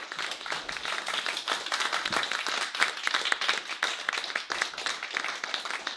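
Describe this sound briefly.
Audience applauding.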